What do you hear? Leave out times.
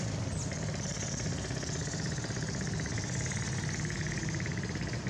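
Loud steady outdoor background noise: a rapid, machine-like pulsing buzz over a low engine-like rumble.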